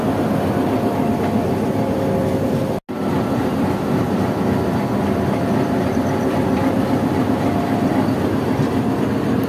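Passenger train rolling slowly over the rails, heard from the coach doorway: a steady rumble with a low engine drone. The sound drops out for an instant about three seconds in.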